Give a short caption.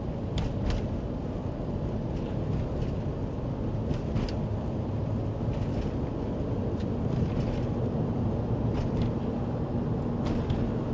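Steady road rumble of a car driving on a snow-covered road, tyre and engine noise, with scattered faint ticks.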